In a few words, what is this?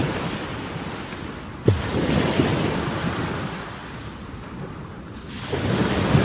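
wind and waves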